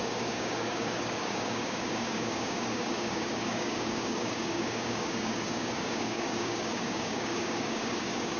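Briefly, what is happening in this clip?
Steady hum of an MTR train standing at an underground platform with its doors open, its air-conditioning and on-board equipment running, over the station's ventilation noise.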